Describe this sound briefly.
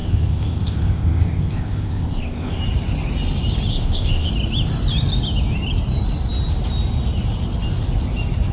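Several wild songbirds chirping and singing in short, overlapping phrases throughout, over a steady low rumble.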